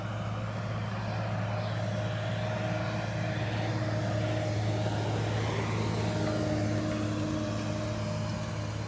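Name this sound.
tractor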